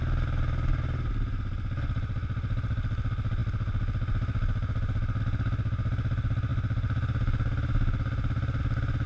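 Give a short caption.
Kawasaki EN500 motorcycle's parallel-twin engine running steadily under a rider at low speed.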